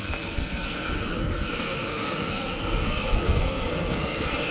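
Backpacking gas stove burner running under a pot of water, a steady rushing hiss with a low rumble underneath.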